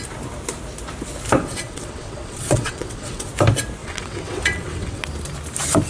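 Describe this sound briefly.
Cleaver chopping limes on a round wooden chopping board.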